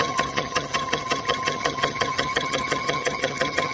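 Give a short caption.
Jensen 25GR toy live-steam engine running steadily, its flywheel spinning fast. It makes a rapid, even ticking rhythm over a steady high tone.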